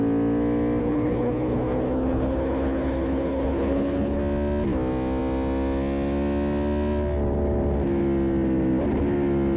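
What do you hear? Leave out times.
Aprilia RSV4 RF's V4 engine under hard riding: its pitch falls as the bike slows and climbs as it accelerates, broken by several quick gear changes. Wind rush grows louder at the fastest stretch.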